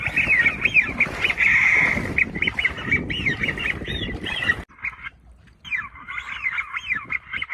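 Many overlapping duck whistles and calls in quick succession, with a rushing noise underneath. Both cut off abruptly about four and a half seconds in, and the calls start again a second later.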